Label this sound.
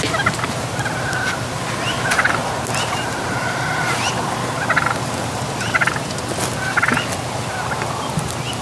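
turkey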